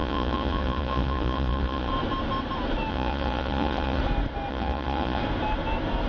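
A glider's audio variometer beeps about four times a second, the quick pitched beeps of a climb in a thermal. The pitch drops a little about three seconds in as the lift eases, then slowly rises again. Under it is the steady rush of air around the Centrair Pégase sailplane's cockpit.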